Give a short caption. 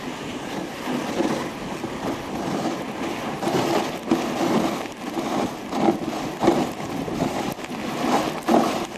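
Dog sled running over packed snow behind a husky team: a continuous scraping of the runners with uneven knocks and jolts.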